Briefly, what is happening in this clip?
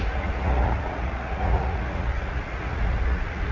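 TTC Line 1 Toronto Rocket subway train running between stations, heard from inside the car. A steady deep rumble of wheels on rail swells and eases a little as it goes.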